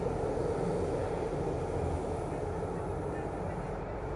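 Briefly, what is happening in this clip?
Light-rail (Stadtbahn) car running through a tunnel, heard from inside the car: a steady rumble of wheels on rail and running gear that swells and eases a few times.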